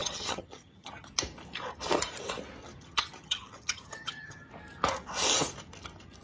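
Close-miked slurping of noodles from a bowl of spicy soup, with chewing and small wet clicks between slurps. The longest slurp comes about four and a half seconds in.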